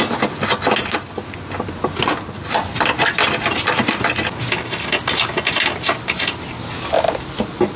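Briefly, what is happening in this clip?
Irregular clicks, knocks and rustling of hands handling a corrugated plastic wiring loom and fitting a metal mounting plate against a car's underbody.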